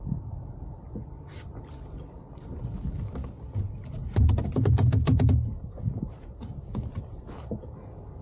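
A freshly caught fish flopping on the aluminium boat deck: a fast run of rattling taps and thuds lasting about a second, midway through. Another short burst of taps comes near the end as it is handled, with wind on the microphone throughout.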